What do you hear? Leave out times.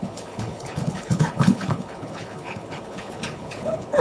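Six-week-old puppies yelping.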